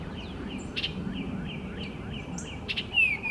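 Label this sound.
bluebird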